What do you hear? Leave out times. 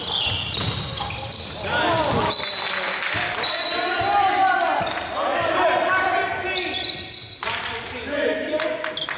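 A basketball dribbled on a hardwood gym floor, with players' voices calling out during play, in a large echoing gym.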